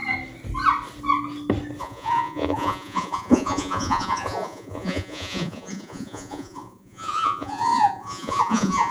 Sound effects > Objects / House appliances
OBJHsehld-Samsung Galaxy Smartphone Window, Mirror, Wiping Squeaks Nicholas Judy TDC
Window or mirror wiping squeaks.
foley, mirror, window, wipe, Phone-recording